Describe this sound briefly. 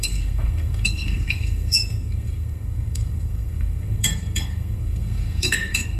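Cutlery clinking and scraping on china plates at a meal.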